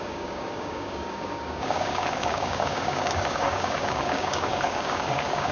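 Pork belly simmering in a thick soy-based braising sauce in a saucepan, the sauce bubbling and popping in a dense crackle, starting about one and a half seconds in and cutting off abruptly near the end. Before it, a steady hum with a faint high tone.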